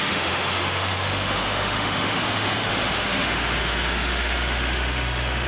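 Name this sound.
engine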